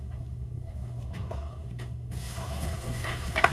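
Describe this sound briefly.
Handling noise as cables are worked by hand around a solar charge controller.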